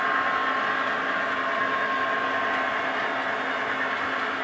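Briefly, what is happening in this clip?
Model diesel locomotives' DCC sound decoders playing engine sound through small onboard speakers, mixed with the whir of the model motors. It starts as a steady idle of a Class 66 with a held drone.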